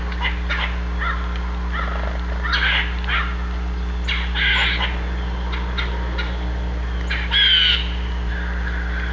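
Blue jays giving repeated short, harsh calls, the loudest one about seven and a half seconds in, over a steady low electrical hum.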